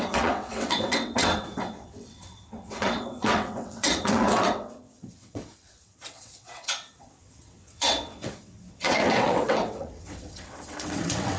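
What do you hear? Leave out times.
Clattering metal knocks and rattles from a Grip petrol generator's steel frame as it is handled and shifted.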